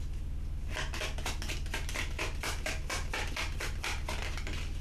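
Tarot deck being shuffled by hand, the cards slapping together in a run of rapid clicks that starts about half a second in, over a steady low hum.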